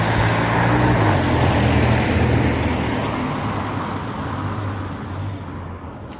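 A car driving over the level crossing and past, engine and tyre noise growing to its loudest about one and a half seconds in, then fading away.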